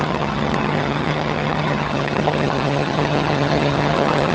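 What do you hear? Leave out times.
Heavy rain hissing, with the steady hum of a vehicle engine as an SUV drives through a flooded street.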